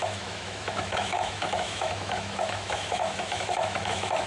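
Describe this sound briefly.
Hand-cranked spiralizer cutting a courgette into spiral noodles.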